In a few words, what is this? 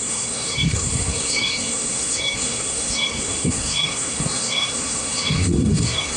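animal call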